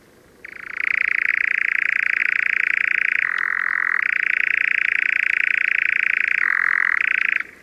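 Eurasian nightjar churring: one long, rapid trill that starts about half a second in, drops to a lower pitch twice along the way, and cuts off near the end.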